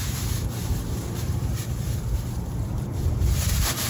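Thin plastic grocery bags rustling and crinkling as they are twisted together into a cord, over a low background rumble.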